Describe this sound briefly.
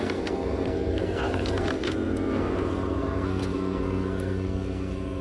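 Ros 125 single-cylinder two-stroke paramotor engine idling steadily, with a few light clicks over it.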